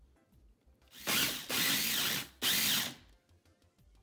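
Mini food processor pulsed three times in quick succession, starting about a second in, its blade whirring through strips of lemon peel and granulated sugar to grind them into lemon sugar.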